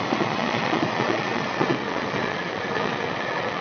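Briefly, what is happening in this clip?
A freight container train of loaded flat wagons passing at speed, its wheels rumbling and clacking on the rails.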